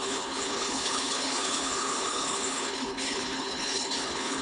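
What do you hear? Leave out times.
Electric diamond-wheel grinder running steadily while a steel lathe threading tool bit is ground against the wheel, a hissing grind in two long passes.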